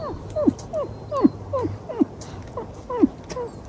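Gray wolf whining: a quick run of short, steeply falling whimpers, about two or three a second.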